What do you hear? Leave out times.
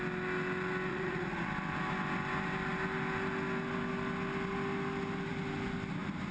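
Race car engine heard from inside the cabin under hard acceleration.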